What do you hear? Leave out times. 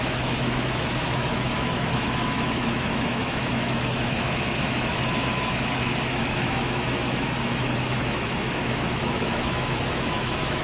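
Aluminium rod breakdown wire drawing machine running with a loud, steady machine noise.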